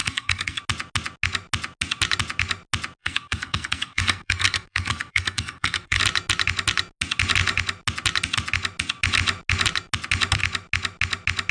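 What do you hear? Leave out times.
Typing on a computer keyboard.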